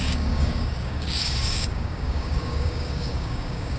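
Aerosol can of penetrating oil sprayed through its straw in two short hisses, the second about a second in, over a steady low rumble.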